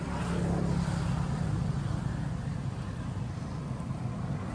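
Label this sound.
vehicle engine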